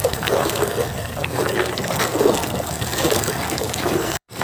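Shallow seawater sloshing and splashing with irregular small splashes around wading legs; the sound cuts out for an instant near the end.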